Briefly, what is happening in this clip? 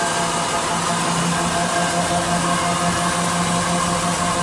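Servo-driven paper slitting and rewinding machine running steadily.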